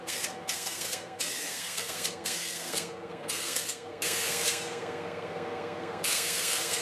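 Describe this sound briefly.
Gravity-feed compressed-air spray gun hissing as it sprays epoxy primer.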